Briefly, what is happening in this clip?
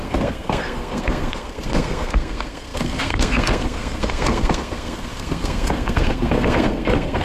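Mountain bike ridden down a rough dirt trail: tyres rumbling over dirt and roots, with constant rapid knocks and rattles from the bike as it is shaken over the bumps.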